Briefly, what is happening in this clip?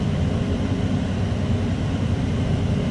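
Steady low drone of heavy diesel machinery running: the Nippon Sharyo DH608-120M crawler pile-driving rig working alongside an excavator, with a couple of faint knocks and no regular hammer blows.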